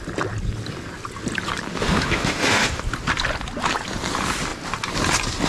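A splash as a smallmouth bass is dropped back into an ice-fishing hole, then wind on the microphone with rustling and handling noises.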